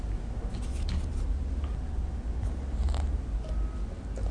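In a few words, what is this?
flour rubbing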